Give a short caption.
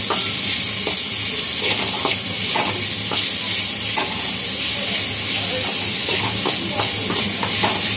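Diced vegetables sizzling steadily as they sauté in a metal kadai.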